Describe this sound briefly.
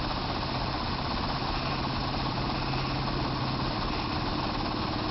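Homemade electrostatic corona motor running unloaded after being revved up, its shaft spinning a small ring magnet. It gives a faint, steady hum and hiss.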